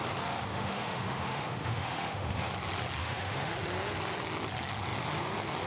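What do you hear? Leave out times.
Several demolition derby cars' V8 engines running and revving hard at once, their pitch rising and falling over and over, with now and then a sharp knock from a collision.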